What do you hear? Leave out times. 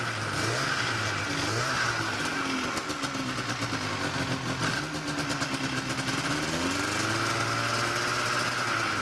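Yamaha snowmobile two-stroke engine running on the bench, revved up and down several times.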